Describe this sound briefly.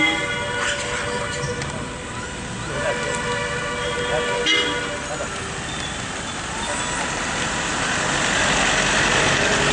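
Road traffic passing close by.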